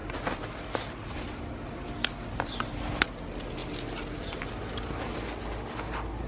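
Light metallic jingling and clinking of small metal pieces, a few sharp clicks, most of them between about two and three and a half seconds in, over a steady low rumble.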